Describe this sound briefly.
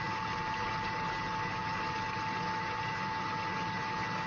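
Vorwerk Thermomix TM6 motor running steadily at speed 4, with a steady whine as it mixes a liquid blend of melted butter, cream and sugar.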